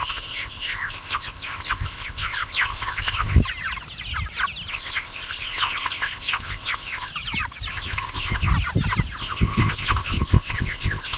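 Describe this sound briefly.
A large flock of hens clucking and chattering, with many short, overlapping calls throughout.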